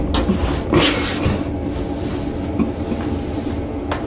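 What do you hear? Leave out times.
Scattered light clicks, knocks and rubbing, like a cupboard or drawer being handled, over a steady low hum in a small room.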